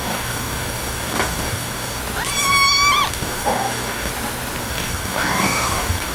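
Exotic Shorthair kitten meowing twice in a high pitch: a longer, louder meow about two seconds in, then a shorter one that rises at its start near the end. A faint tap from the scuffle sounds about a second in.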